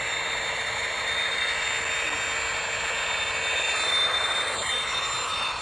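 Pocket-size electric camping air pump running steadily with a high whine, blowing air into a sleeping pad whose valve is not fully open. It drops a little in level near the end.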